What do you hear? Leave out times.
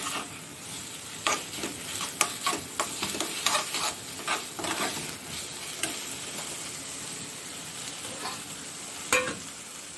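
Steel spoon stirring and scraping sautéing chopped vegetables and pizza sauce in a metal pan, in runs of quick scrapes and clinks against the pan.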